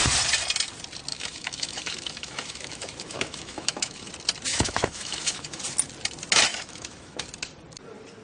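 A pane of glass smashed by a punch, with a loud crash and a second of crackling breakage. Scattered clinks and cracks of glass pieces follow for several seconds.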